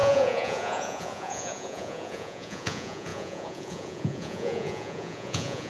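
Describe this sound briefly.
A basketball bouncing on a concrete court during a game, under players' and onlookers' voices.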